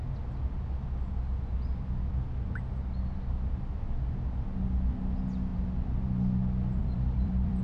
brittle pier, Melje, river Drava areas, Maribor - still water
feet, trying to stay in deeply cold water, strong traffic noise all around, birds, kingfisher among others, southwesterly winds through tree crowns